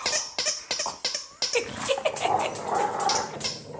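A dog playing tug-of-war with a plush toy: a quick run of clicks and rustling, then dog vocal sounds in the middle of the tug.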